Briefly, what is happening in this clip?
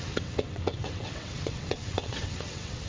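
A metal spatula scraping and clanking against a wok as char kway teow (flat rice noodles) is stir-fried, over a steady sizzle.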